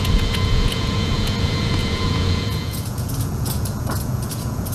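Steady rumble of a C-17's cargo hold with a high whine from the aircraft's systems, which cuts off a little past halfway. Through it come sharp metal clicks and clinks of ratchet strap buckles being worked on the fuel bladder restraint straps.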